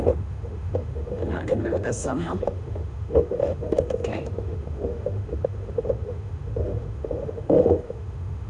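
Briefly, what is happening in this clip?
Handling noise from a phone camera being moved and repositioned.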